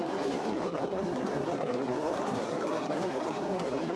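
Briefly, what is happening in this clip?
Strong wind blowing across the microphone, a steady rushing noise.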